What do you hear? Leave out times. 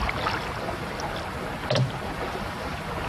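Canoe on a creek: two swishing, splashing paddle strokes in the water, and a few sharp knocks on the canoe.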